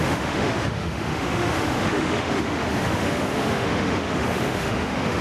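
Loud, steady rushing of the Saraswati river's mountain torrent as it pours through the rocky gorge under the Bhim Pul rock bridge.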